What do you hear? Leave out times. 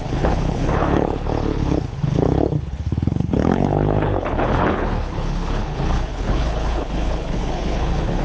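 ATV engine running and revving as the four-wheeler pushes through shallow marsh water. The engine pitch rises and falls several times with the throttle.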